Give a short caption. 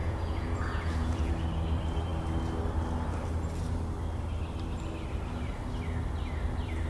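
Pileated woodpecker chiseling at a tree cavity, in several short bouts of quick, evenly spaced knocks. A steady low hum runs underneath.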